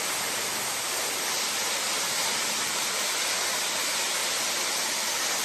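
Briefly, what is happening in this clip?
Thin waterfall splashing into a shallow plunge pool: a steady rush of falling water, more hiss than rumble.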